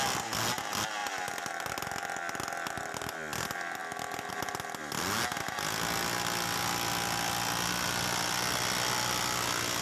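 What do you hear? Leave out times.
Two-stroke chainsaw running at high revs as it rips lengthwise through a mahogany log.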